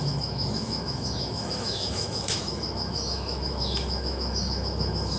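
A cricket chirring steadily as a thin, high, rapidly pulsing trill, with one sharp click about two and a half seconds in.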